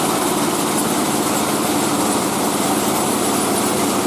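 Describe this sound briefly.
Engine-driven mobile rice-milling machine running steadily while it mills paddy: a constant mechanical hum made of several steady tones.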